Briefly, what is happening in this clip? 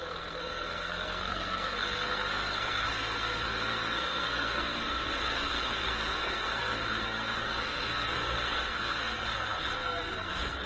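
Racing kart engine running, its pitch rising and falling as the throttle is worked on and off around the wet track, with a low rumble from wind on the microphone.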